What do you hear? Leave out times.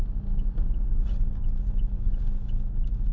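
Inside a moving car: steady low engine and road rumble.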